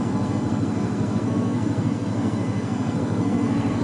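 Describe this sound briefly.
Pickup truck cruising on the highway, heard from inside the cab: a steady low engine drone under tyre and road noise.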